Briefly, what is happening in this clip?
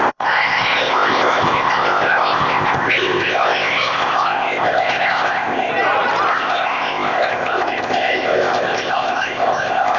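Basketball arena ambience: many voices chattering indistinctly, with a basketball bouncing on the court.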